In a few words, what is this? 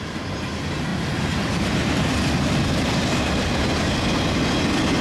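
freight train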